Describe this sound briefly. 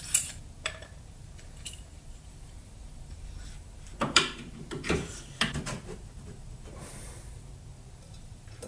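Metal parts clicking and knocking as they are handled and screwed together: a steel linear rail rod, aluminium blocks and an aluminium flat bar, with hex keys turning screws.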